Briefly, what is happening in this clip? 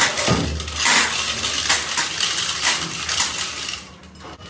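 Steel lifting chains clinking and rattling in irregular jangles as a heavy machined steel spindle slung from them is moved by hand.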